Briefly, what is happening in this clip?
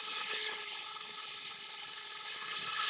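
Angle grinder with an abrasive disc grinding rust off an old steel open-end wrench: a loud, harsh grinding over the motor's hum.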